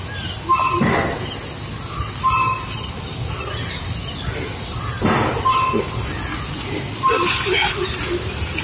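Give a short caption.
Steady high chirring of insects.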